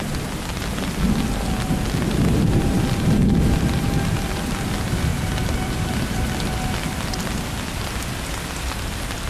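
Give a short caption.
Thunderstorm: steady rain falling throughout, with two rolls of thunder.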